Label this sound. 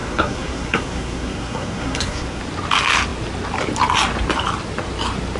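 toast crunching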